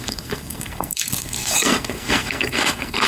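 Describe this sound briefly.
Close-miked chewing of salmon sushi: wet mouth clicks and lip smacks in quick runs.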